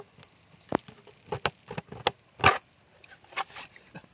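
Clicks and knocks of a 3D-printed boat's hatch lid being unlatched at its ABS lid locker and lifted off. There are about half a dozen sharp taps, the loudest about two and a half seconds in.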